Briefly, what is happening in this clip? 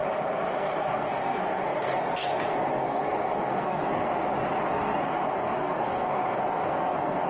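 Propane torch burner firing a small melting furnace, a loud, steady rush of flame.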